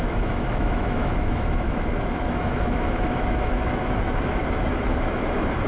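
Wind rushing over the microphone of an electric bike ridden at speed: a steady, heavy rumble with no let-up. A faint steady whine sits under it through the first half.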